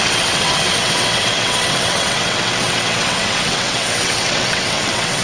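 Steady hiss of steam blowing off from a live-steam locomotive, mixed with a ridable-scale freight train rolling past on its track.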